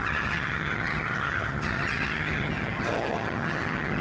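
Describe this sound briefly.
A large flock of crows calling overhead: a dense, continuous chorus of many overlapping caws, with single sharper calls standing out now and then.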